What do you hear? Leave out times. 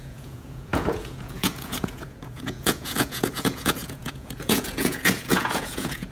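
Cardboard shipping box being handled and opened: irregular knocks, taps and scrapes.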